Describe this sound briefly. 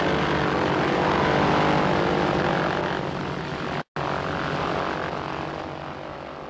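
Propeller aircraft engine running steadily, a droning noise.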